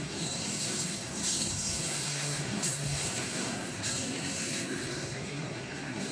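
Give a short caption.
Norfolk Southern double-stack intermodal freight train rolling past: a steady loud rumble and rattle of the well cars' wheels on the rails, with thin high-pitched wheel squeal coming and going and scattered clacks.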